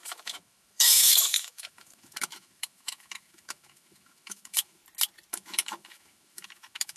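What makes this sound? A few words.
chainsaw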